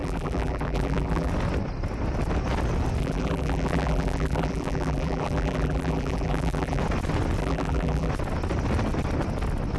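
Heavy wind noise buffeting the microphone of a camera mounted outside a moving car, with the car's road noise underneath.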